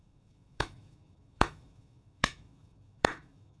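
A slow clap: four single hand claps, evenly spaced a little under a second apart.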